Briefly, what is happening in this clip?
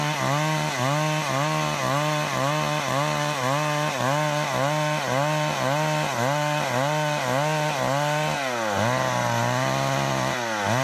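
Stihl MS 382 two-stroke chainsaw ripping lengthwise along a log, its engine note rising and falling over and over as the saw is worked through the cut.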